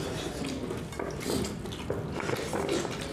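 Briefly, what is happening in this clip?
Eating sounds: a spoon clinking and scraping on plates and hands working through rice, in short irregular clicks, with chewing.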